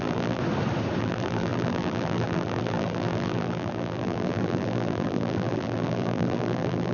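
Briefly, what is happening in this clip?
Mountain stream rushing over boulders and small cascades.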